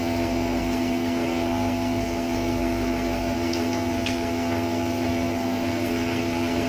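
Steady electrical hum made of several held tones. It softens and changes pitch a little near the end, and a couple of faint clicks fall around the middle.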